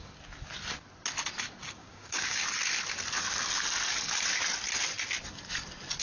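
A lighter clicked, then for about three seconds a dense crackling, crinkling rustle of a cardboard matchbox and paper being torn and crumpled by hand, trailing off into scattered small clicks.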